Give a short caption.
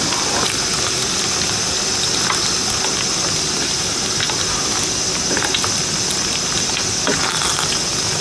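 Hot oil sizzling steadily in a mess tin of deep-frying pieces, with occasional light clicks of metal chopsticks against the tin, over a constant high chirring of insects.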